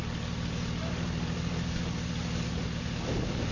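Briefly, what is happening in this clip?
An engine running steadily at idle, its pitch unchanging.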